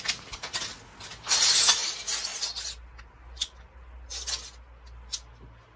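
Small plastic building bricks clattering onto a wooden table and clicking against each other as they are poured from a plastic bag and sorted by hand. There is a louder rush of rattling about a second in, then only occasional single clicks.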